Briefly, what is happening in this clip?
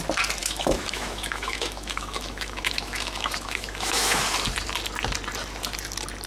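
Small dogs gnawing and crunching whole raw chicken bones, with many sharp, irregular cracks of bone breaking between their teeth.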